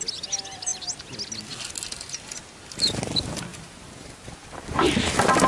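Small birds chirping, then a short flutter of wings about three seconds in. Near the end comes a loud rushing swish as a sprung bird-trapping net sweeps over.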